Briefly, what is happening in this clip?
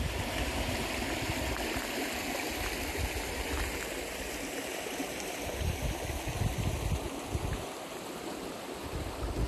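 Small mountain stream running steadily over rocks, its flow raised by melting snow and ice and recent rain, with gusts of wind rumbling on the microphone.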